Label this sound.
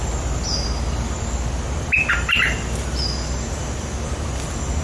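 bulbul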